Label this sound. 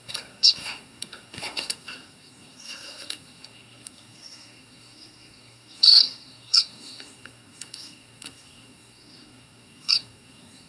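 finch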